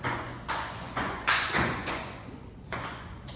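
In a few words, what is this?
table tennis ball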